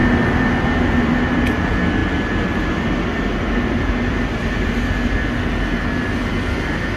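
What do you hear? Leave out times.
A ČD class 640 RegioPanter electric multiple unit standing at a platform.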